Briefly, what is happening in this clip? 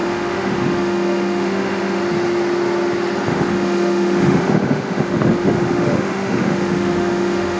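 Heavy crane machinery running during a lift, with a steady low hum.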